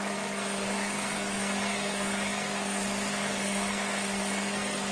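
Power unit of the Mk.III giant robot running steadily: an LS3 Corvette V8 driving hydraulic pumps that hold the system at pressure. A constant low drone with a steady hum in it that does not rise or fall.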